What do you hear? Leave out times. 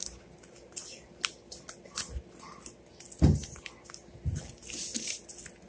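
A sheet of printer paper being folded and creased by hand on a wooden tabletop: scattered rustles, crinkles and short scrapes, with a few soft knocks against the table.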